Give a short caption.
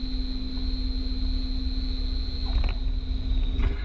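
Light single-engine propeller airplane heard from inside the cockpit during landing: the engine and propeller run at low power with a steady rumble and a high whine.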